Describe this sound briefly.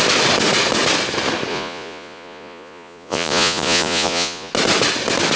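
Alien Attack consumer firework cake firing a run of about ten volleys.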